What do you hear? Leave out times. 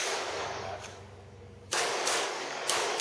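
Handgun shots echoing off the concrete walls of an indoor range: a single shot early.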